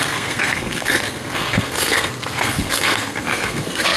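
Footsteps through dry grass, a rustling crunch about twice a second, with one heavier thud a little before the middle.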